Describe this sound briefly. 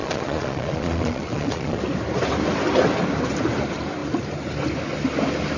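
Sea waves washing against shore rocks, with wind on the microphone.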